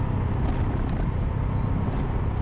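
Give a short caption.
Motorbike engine running steadily under way, with a constant hum of road and wind noise and a few brief swells of passing traffic.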